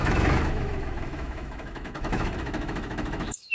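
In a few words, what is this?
tractor engine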